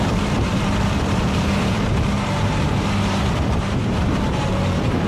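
Diesel engine of a heavy-haul modular transporter running steadily under a big load, a low hum beneath a loud, even rushing noise.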